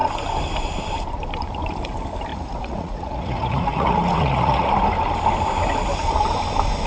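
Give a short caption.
Scuba diver breathing through a regulator underwater.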